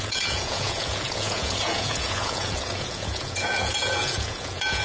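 Chicken curry bubbling in a large metal pot while a metal ladle stirs through it, with two sharp clinks of the ladle against the pot, about a third of a second in and near the end.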